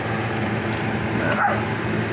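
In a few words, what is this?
background hum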